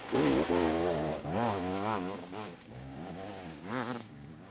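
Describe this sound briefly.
Enduro dirt bike engine revving hard through a dirt test, the pitch rising and falling with throttle and gear changes. It swells loud as the bike passes several times, with quieter stretches between.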